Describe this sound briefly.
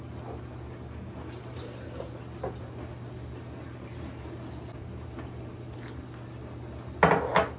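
A large glass jar being handled on a stone countertop.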